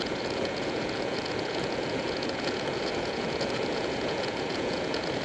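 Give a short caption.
Buell 1125R motorcycle cruising at a steady speed: steady rush of wind on the bike-mounted microphone mixed with its 1125 cc V-twin engine running and tyre noise.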